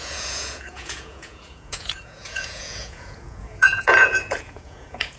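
Eating sounds with metal tableware: a small steel bowl tipped over rice on a metal plate, with a soft hiss in the first second, then a sharp metallic clink with a brief ring near four seconds in, the loudest moment, and another short click about five seconds in.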